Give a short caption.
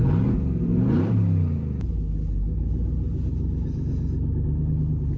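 Swapped 6.2L V8 in a 2024 GMC Sierra, running with the muffler cut off but stock manifolds and cats, heard from inside the cab.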